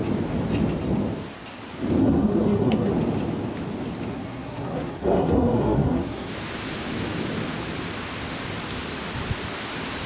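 Thunder rumbling in several rolling peals over steady rain. A stretch of louder, high hiss comes up in the middle and fades before the last rumble near the end.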